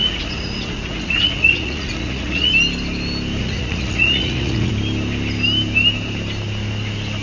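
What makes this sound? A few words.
nature ambience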